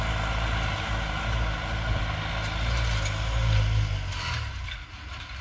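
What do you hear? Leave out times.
New Holland TT4.75 tractor's diesel engine running steadily under load, pulling a tillage implement through the soil.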